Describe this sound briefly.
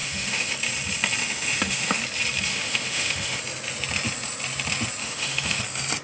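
Surface noise of a home-recorded 78 rpm record playing with no voice on it.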